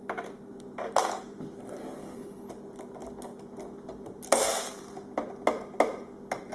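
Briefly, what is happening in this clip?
Plastic Lego pieces clicking, tapping and knocking on a wooden surface as a hand-built Lego garbage truck is pushed about and its brick bins are handled.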